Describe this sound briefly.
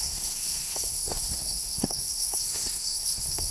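Steady high-pitched chirring of an insect chorus, with a few soft knocks and taps scattered through it.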